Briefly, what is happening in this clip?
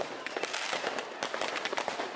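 Fireworks going off close by: a dense, continuous crackle of bangs and pops from rockets and fountains.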